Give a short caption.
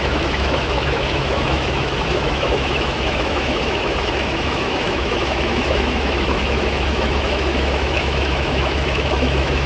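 Shallow river water running steadily over rocks and riffles.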